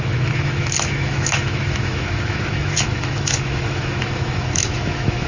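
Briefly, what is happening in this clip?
Chinchilla biting into a dried strawberry slice.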